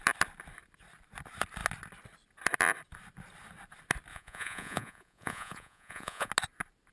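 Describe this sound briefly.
Close handling noise on a GoPro camera: irregular knocks, scrapes and rustles as hands and a strap rub against it while it is fastened to a dog's lifejacket.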